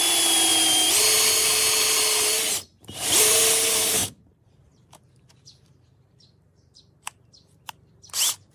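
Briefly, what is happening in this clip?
Cordless drill spinning a rivet removal tool's bit, drilling the heads off solid rivets in aluminium window trim.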